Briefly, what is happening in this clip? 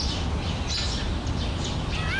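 Birds calling.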